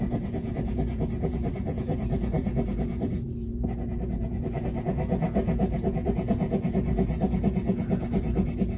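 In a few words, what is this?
crayon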